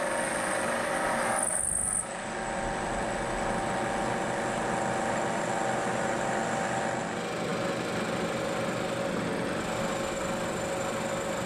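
Vertical milling machine running with an end mill cutting into a steel bar held in the vise: a steady machining noise over the hum of the spindle.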